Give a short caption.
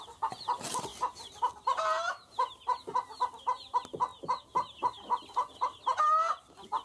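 Hen and chicks calling.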